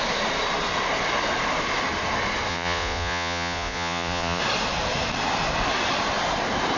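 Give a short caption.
Container freight train's wagons rolling past close by: a continuous loud rumble and clatter of steel wheels on rail.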